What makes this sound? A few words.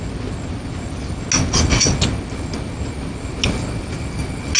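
spoon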